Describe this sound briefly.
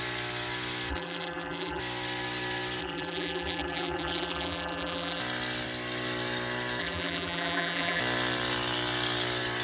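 Small engine of a motorized backpack mist sprayer running steadily at one constant speed while it sprays mist over the goats.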